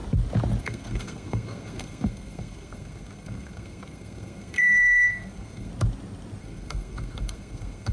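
Multimeter's continuity beeper sounding once, a steady high beep of about half a second near the middle, as the probes are held on the Walkman's tape detection switch. Faint ticks and taps of the probe tips on the board around it.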